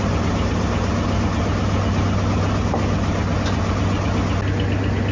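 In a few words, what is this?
engine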